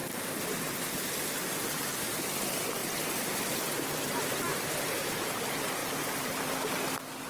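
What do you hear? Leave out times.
Heavy rain falling in a steady downpour, an even hiss.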